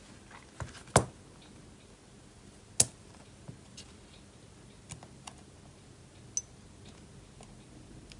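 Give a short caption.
Scattered sharp clicks and taps of small repair tools and parts being handled on a Samsung Galaxy S10+ during a screen replacement. There are about eight separate clicks.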